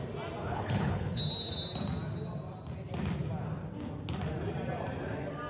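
A referee's whistle gives one short steady blast about one and a half seconds in, the signal for the serve. A few sharp volleyball thuds ring in the hall around it, over the chatter of players and spectators.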